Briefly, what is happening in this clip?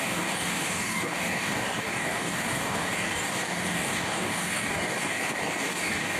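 Steady engine and road noise of a moving vehicle heard from on board, likely an auto-rickshaw.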